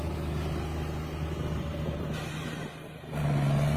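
John Deere tractor's diesel engine running hard under load as it drives across loose sand, a steady low drone. It dips briefly, then comes in louder near the end.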